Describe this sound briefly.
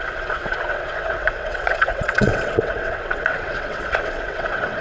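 Underwater hockey game heard from an underwater camera housing.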